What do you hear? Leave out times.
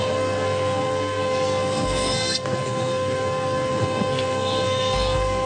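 Woodworking jointer running with a steady motor and cutterhead whine while a long board is fed across the cutterhead.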